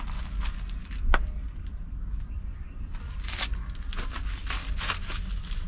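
Footsteps on a park path over a steady low rumble, with a sharp click about one and a half seconds in as the loudest sound. Two brief high bird chirps come near the start and about two and a half seconds in.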